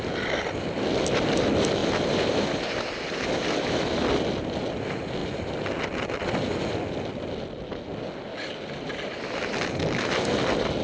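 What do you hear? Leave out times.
Wind rushing over the helmet camera's microphone, with the scraping hiss of edges sliding on packed snow.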